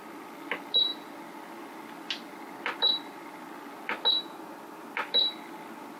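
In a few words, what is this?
diffuser button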